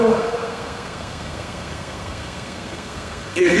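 A man preaching: a held word trails off in the first second, then a pause of about two and a half seconds filled only by steady hiss, and he speaks again near the end.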